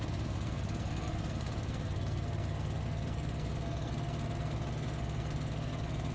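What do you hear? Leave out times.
An engine running steadily at a low, even drone.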